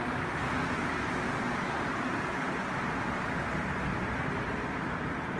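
Rubber-tyred MR-73 metro train pulling in along the platform and coming to a stop, a steady loud rush of tyre and running-gear noise with a few faint tones in it. A single sharp clunk near the end.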